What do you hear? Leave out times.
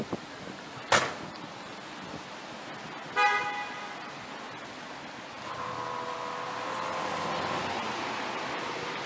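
A car door shuts and a horn gives a short toot.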